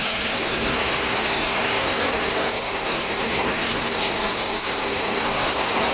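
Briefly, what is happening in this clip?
Steady, loud rushing noise of jet airliner engines on an airport apron, with a high whine running through it.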